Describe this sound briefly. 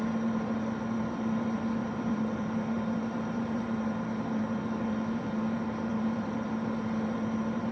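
Tektronix TDS5034B oscilloscope booting after power-on: its cooling fans run with a steady hum and an even whoosh.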